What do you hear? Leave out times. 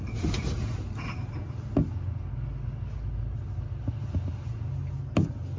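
Knocks and clattering from the panels and shelves of a shop drinks fridge being handled.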